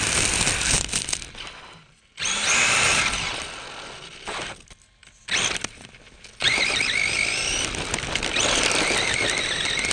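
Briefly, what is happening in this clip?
Radio-controlled truck's electric drive motor and gears whining, rising and falling in pitch as the truck speeds up and slows, heard close from a camera mounted on the truck, mixed with the rattle and crunch of its tyres over gravel and grass.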